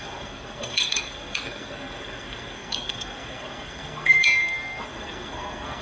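Dishes and cutlery clinking: a few light clinks, then a louder clink past the middle that rings briefly.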